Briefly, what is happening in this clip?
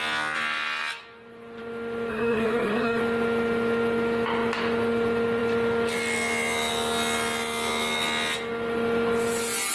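Table saw and other woodworking machines cutting wood boards.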